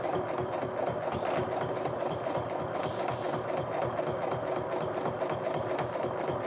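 Domestic sewing machine stitching steadily through layered quilt fabric with a ruler foot: a rapid, even run of needle strokes that does not let up.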